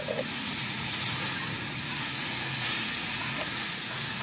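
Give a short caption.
Metal ladle stirring and turning blanched pako (vegetable fern) through dry-toasted grated coconut in a hot wok, with a steady sizzle from the pan and a few sharp clinks of the ladle against the metal.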